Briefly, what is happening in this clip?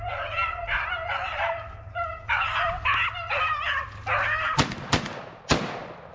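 Hounds baying in overlapping yelping cries while running a rabbit's trail through brush.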